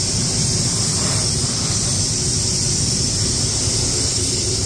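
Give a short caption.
Steady hiss of compressed air from an anti-static blow gun being passed over primed car panels, over the low steady rumble of the spray booth's airflow.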